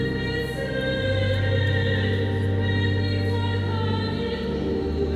Fragment of a mass in de Cathédrale de Notre Dame (3). Binaural recording.
Paris, France, 10 September 2010